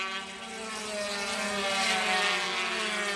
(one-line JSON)
{"title": "Derby, UK - british motorcycle grand prix 2006 ... free practice 125", "date": "2006-06-30 09:00:00", "description": "british motorcycle grand prix 2006 ... free practice 125 ... one point stereo mic to minidisk", "latitude": "52.83", "longitude": "-1.37", "altitude": "81", "timezone": "Europe/London"}